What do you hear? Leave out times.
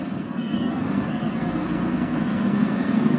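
Scania N113CRB city bus's 11-litre straight-six diesel heard from inside the saloon: the engine runs under load.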